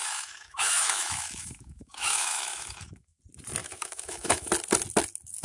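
1/16 Cheerwing short course RC truck's electric motor and drivetrain run in three short gritty, grinding bursts with dirt caught inside, followed by scattered crackling clicks.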